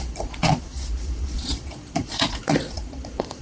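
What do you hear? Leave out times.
Computer mouse buttons clicking, faint, about half a dozen single clicks at irregular intervals, over a faint low hum.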